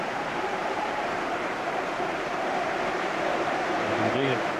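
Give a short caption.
Football stadium crowd cheering a goal, a steady, unbroken wash of many voices.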